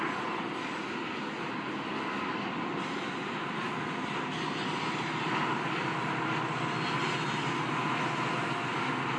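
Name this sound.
freight train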